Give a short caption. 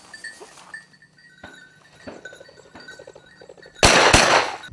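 A bell on a hunting dog jingling as the dog works through cover.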